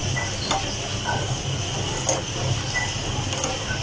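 Silicone spatula stirring and scraping a thick milk and milk-powder mixture in a nonstick pan on the stove, with faint scattered ticks and pops, over a steady high-pitched hum.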